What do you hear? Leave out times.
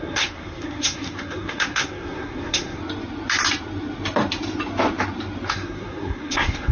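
Pliers gripping and tearing the spot-welded nickel strip tabs off the cells of a DeWalt power-tool battery pack: many irregular sharp clicks and snaps over a steady low hum.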